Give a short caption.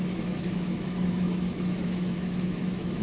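Reef aquarium pump and filtration equipment humming steadily, with one low electrical tone over an even hiss of moving water and air.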